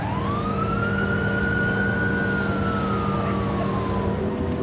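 A single siren wail: the pitch climbs quickly, holds high for about two seconds, then slowly sinks away, over a steady low hum.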